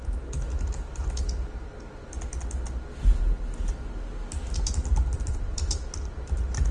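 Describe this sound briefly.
Typing on a computer keyboard in several short runs of keystrokes, each press a click with a low thud beneath it.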